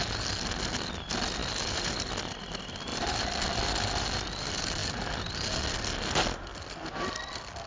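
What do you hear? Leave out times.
Onboard sound of an electric RC model car racing across a hard indoor floor: the motor whines up and down in pitch as it speeds up and slows, over steady tyre and chassis rattle.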